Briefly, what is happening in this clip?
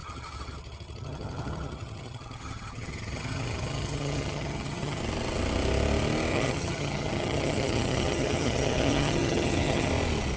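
Small ATV engines running and revving during a speed run.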